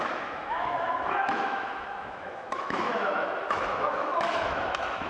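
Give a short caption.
Badminton doubles rally on a wooden sports-hall floor: sharp racket hits on the shuttlecock and thuds of footsteps, scattered irregularly, over continuous chatter of voices in the hall.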